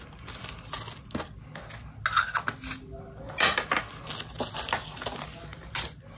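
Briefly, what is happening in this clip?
Small resealable plastic bags crinkling and rustling as they are handled, with scattered light clicks and taps.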